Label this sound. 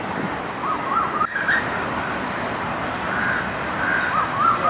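crow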